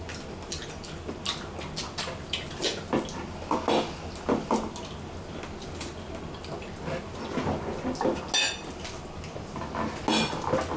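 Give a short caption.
Scattered small clinks and taps of hands picking pomegranate seeds apart over plates.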